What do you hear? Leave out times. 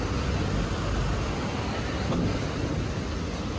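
City street ambience: steady traffic rumble from passing vehicles.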